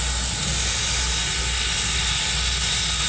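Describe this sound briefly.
Steam locomotive standing with steam hissing steadily over a low rumble, with no exhaust beats; it is not working hard.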